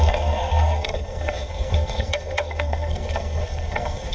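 Mountain bike rolling along a dirt track, with wind rumbling steadily on the camera's microphone. Two sharp clicks a quarter second apart, a little past halfway, from the bike jolting over the ground.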